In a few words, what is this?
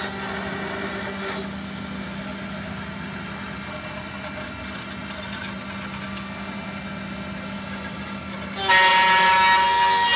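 CNC router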